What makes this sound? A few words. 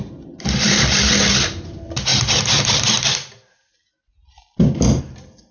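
power tool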